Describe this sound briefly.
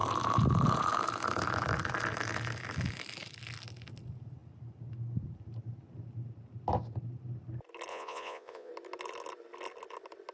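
Freshly boiled water poured from a kettle into a stainless steel bottle of roasted barley for barley tea.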